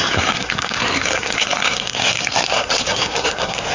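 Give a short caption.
Mostly quiet, with a few faint, scattered rustles and light clicks of gloved hands handling soil and a plastic seedling cup.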